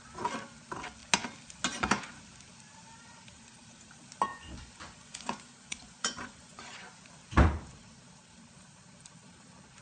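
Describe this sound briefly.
Diced chicken frying in a stainless-steel skillet: steady sizzling, with the scrape and clack of a metal slotted spatula against the pan.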